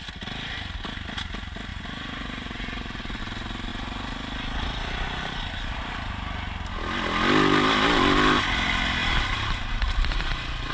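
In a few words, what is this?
dirt bike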